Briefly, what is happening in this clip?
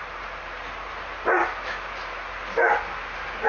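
A dog barking.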